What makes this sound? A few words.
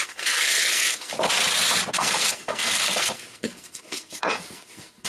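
woodworking tools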